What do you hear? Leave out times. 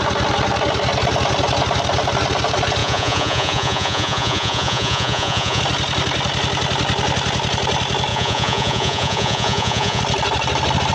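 Small engine running steadily under load, belt-driving a centrifugal water pump, with a rapid, even run of firing pulses.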